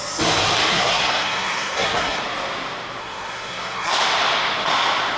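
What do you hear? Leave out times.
Ice hockey game.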